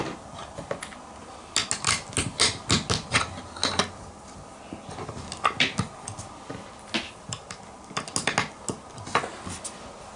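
Plastic Lego bricks clicking as small pieces are pressed together and handled on a wooden tabletop: scattered sharp clicks, busiest about one and a half to three seconds in and again around eight and a half seconds in.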